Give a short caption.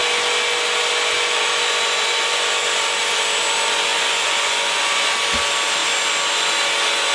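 Bissell CrossWave Advanced wet-dry hard-floor cleaner running steadily, its suction motor and spinning brush roll giving an even whine over a hiss. It is wet-vacuuming a spill of apple sauce, sugar and confetti from the floor.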